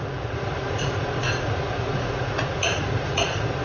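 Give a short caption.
Knife and fork clinking and scraping on a plate as cooked mackerel is shredded, in irregular light clicks over a steady low hum.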